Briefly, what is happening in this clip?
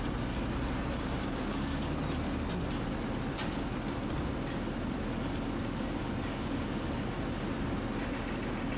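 Steady low rumble of street traffic and vehicle engines.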